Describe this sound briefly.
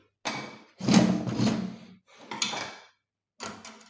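A handful of separate knocks and clatters from hands, tools and the steel distribution-board enclosure being handled on a wooden bench, ending with a screwdriver working at the main breaker's terminal screw.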